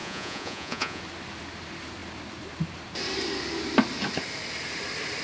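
A few light knocks and clicks over a steady background hiss; about three seconds in, the hiss turns abruptly louder and brighter.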